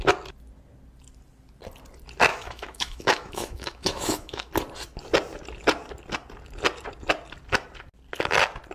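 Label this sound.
clicking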